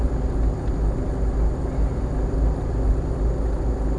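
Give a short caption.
Steady low rumble inside a stationary car's cabin with the engine idling.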